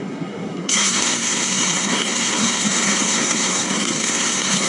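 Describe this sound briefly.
Stick-welding arc from a buzz-box welder laying a tack weld on steel plate with a 3/32 6013 rod.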